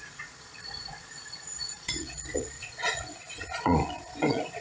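Minced beef and onions frying faintly in a pan with a fine crackle, then a few short knocks and clatters from about two seconds in, the loudest near four seconds.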